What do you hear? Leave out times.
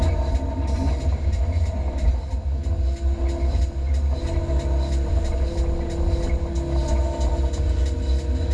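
Diesel engine of an 8-tonne Hyundai midi excavator running under load, heard from inside the cab as a heavy, steady rumble.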